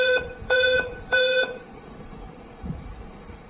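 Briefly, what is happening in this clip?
Dell Inspiron 3542 laptop's built-in beeper sounding five short, evenly spaced beeps at startup. This is Dell's five-beep code, which signals a real-time clock (CMOS battery) failure and goes with the 'Time-of-day not set' error.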